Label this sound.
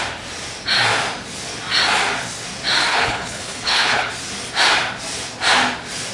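breathing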